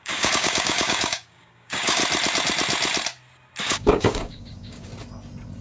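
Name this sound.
gunfire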